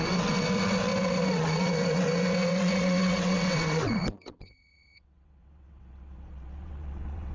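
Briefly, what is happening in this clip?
FPV quadcopter's motors and propellers buzzing, the pitch wavering slightly as the throttle changes.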